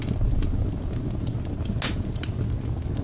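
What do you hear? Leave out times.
Log fire crackling in a fireplace: scattered sharp snaps and pops.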